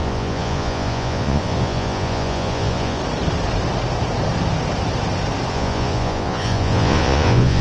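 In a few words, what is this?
car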